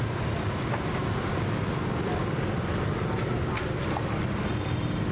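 Steady rumble of street traffic, with a few sharp knocks of a cleaver on a wooden chopping block.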